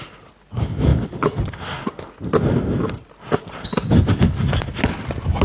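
Sneaker footsteps and scuffs on a wooden sports-hall floor as two players move in a one-on-one drill, with a short shoe squeak about three and a half seconds in and the thuds of a basketball being dribbled near the end.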